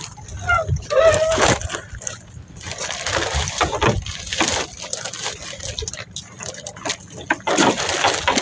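Wet gill net being pulled in and handled by hand in a wooden outrigger boat: scattered knocks, clicks and rustles of the net against the hull.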